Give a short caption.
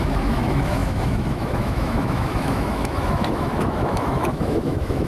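Street traffic noise: a steady rumble of passing cars and engines, with faint voices in the background.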